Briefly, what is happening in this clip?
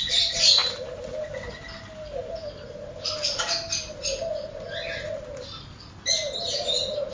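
Many doves cooing in overlapping, repeated phrases, with smaller birds chirping over them and several short bursts of wing-flapping.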